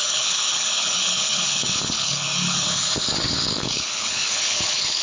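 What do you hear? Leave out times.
Angle grinder with a cut-off disc cutting into the metal magneto flywheel of a Yamaha Mio scooter, trimming the pulser trigger bump: the grinder runs at steady speed with a harsh, high grinding hiss and a few sharper bites as the disc meets the metal.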